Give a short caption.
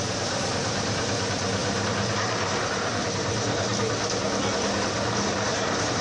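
Engine of a portable drum concrete mixer running steadily, its drum turning as it mixes concrete.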